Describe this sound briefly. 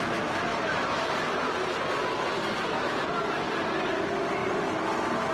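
A field of late model stock cars' V8 engines running together in a pack, making a loud, dense engine note whose pitches bend up and down.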